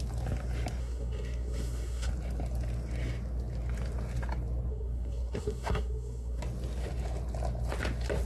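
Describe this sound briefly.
Leftover melt-and-pour soap film being peeled and crumpled off the inside of a mixing bowl by a gloved hand: soft crinkling with a handful of sharp snaps and clicks.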